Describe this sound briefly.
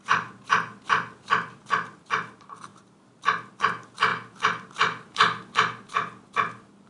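Kitchen knife slicing white button mushrooms on a wooden cutting board.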